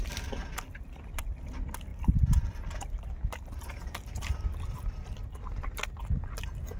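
Goats grazing close by: a scatter of short, sharp clicks as grass is torn and chewed, over a low rumble, with a louder low thump about two seconds in.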